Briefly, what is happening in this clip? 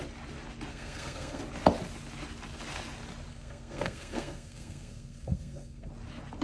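Hands squeezing and rinsing a soapy, grid-scored sponge in a basin of sudsy water: irregular wet squelches and crackling foam.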